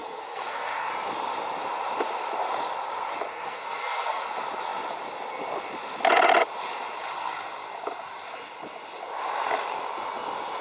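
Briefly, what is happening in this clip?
Aircraft engine running steadily, with a faint high whine over the noise.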